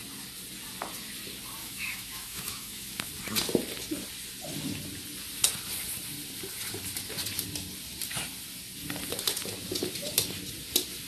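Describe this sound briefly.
A miniature schnauzer scuffling at a slippered foot in play.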